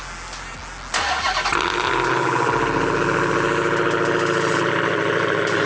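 Dodge Challenger SRT Hellcat's supercharged 6.2-litre V8 starting up about a second in, flaring loud, then running at a steady, loud idle until it cuts off abruptly near the end.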